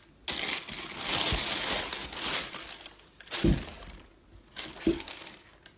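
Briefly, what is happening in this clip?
Tissue paper crinkling and rustling as it is folded back by hand, in two long stretches, with a few soft knocks from handling the box and boot.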